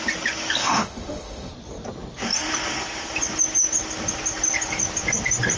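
Cordless drill/driver running to drive screws into the cover panel of a speaker cabinet. It stops about a second in and starts again after a short pause.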